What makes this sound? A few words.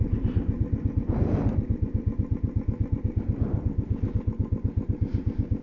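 motorcycle engine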